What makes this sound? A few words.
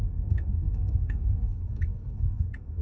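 car interior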